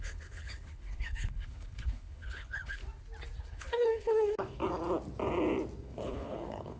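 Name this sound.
dog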